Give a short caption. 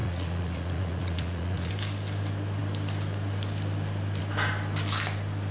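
Boning knife cutting and scraping against the bone of a hanging beef forequarter as the chuck is cut free.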